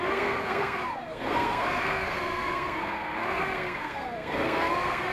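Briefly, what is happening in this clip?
Brushless motors and propellers of a TinyHawk II Race micro FPV drone whining in flight, recorded by the camera mounted on the drone, so very close to the motors. The pitch rises and falls continually as the throttle changes.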